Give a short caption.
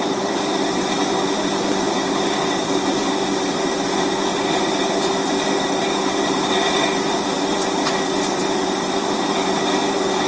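An electric motor running steadily, a constant hum and whirr with no hammer blows or change in speed.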